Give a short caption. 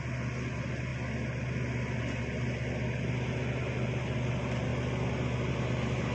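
Crawler bulldozer's diesel engine running steadily with a low, even drone as the dozer tracks forward and pushes soil with its blade, gradually getting a little louder.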